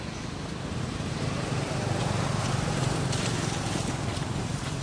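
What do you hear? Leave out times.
A motor vehicle passing.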